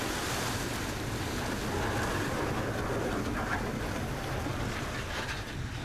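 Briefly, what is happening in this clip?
The Russian ship Viktor Buynitskiy ploughing through fjord sea ice: a steady, heavy rumble of the hull grinding through the ice, with wind buffeting the microphone.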